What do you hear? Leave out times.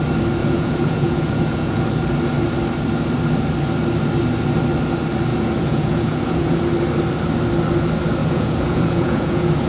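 A steady machine hum with several held tones, unchanging in level throughout.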